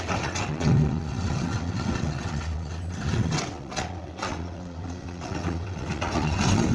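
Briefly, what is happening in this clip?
Caterpillar 336D hydraulic excavator working.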